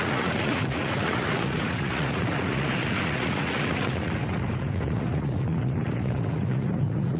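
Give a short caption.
Soundtrack of archival film of a bomb explosion and its rising mushroom cloud.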